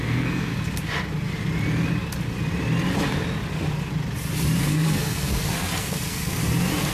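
Four-wheel-drive vehicle's engine working under load on a steep off-road hill climb, its revs rising and falling, with a rising whine that recurs about once a second and a few sharp knocks. A hiss joins in about four seconds in.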